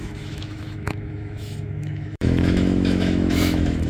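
A boat's outboard motor running with a steady low hum, with a single click about a second in. After a sudden cut there is a louder low rumble of wind noise.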